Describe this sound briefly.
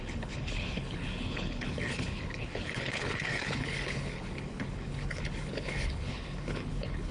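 A person chewing a mouthful of fried chicken sandwich.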